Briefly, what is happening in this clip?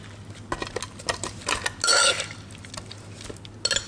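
Metal spoon scraping and clinking against a clay mortar while wet papaya-and-seafood salad is scooped out onto a plate. There are scattered light knocks and a few short scrapes.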